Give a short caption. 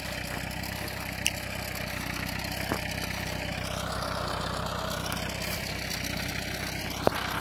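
Tractor engine running steadily while ploughing, its tone slowly sweeping up and down as the tractor moves; a few light clicks.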